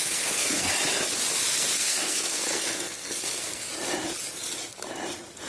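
Crunching and rustling of dry leaf mulch and soil being dug through in a garden bed, loudest in the first couple of seconds and then quieter.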